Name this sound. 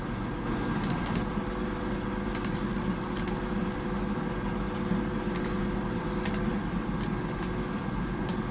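computer keyboard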